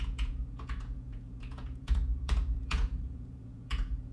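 Typing on a computer keyboard: a scattering of separate keystrokes, unevenly spaced.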